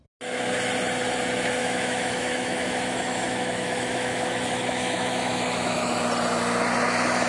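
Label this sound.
engine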